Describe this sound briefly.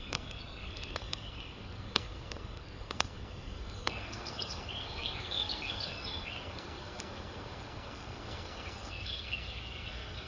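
Songbirds chirping in short, bright phrases over a faint, steady low rumble.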